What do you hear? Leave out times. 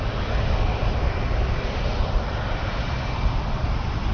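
Steady engine rumble and machinery noise of a New Holland combine harvester and tractor working side by side while the combine unloads grain into a tipper trailer on the move.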